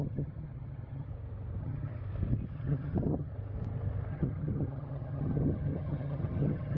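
Wind buffeting the microphone in irregular gusts, over a steady low rumble.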